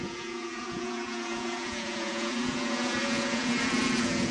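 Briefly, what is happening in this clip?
Wingcopter tilt-rotor drone's electric propellers lifting off, a steady pitched buzzing hum that grows louder as it climbs.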